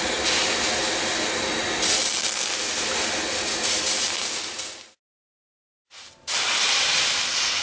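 MAP gas torch flame hissing steadily while silver solder is flowed into the hot fitting joint on the pot; it cuts off abruptly about five seconds in. After a second of silence, a wet paper towel hisses and flash-steams against the hot soldered joint for about a second and a half.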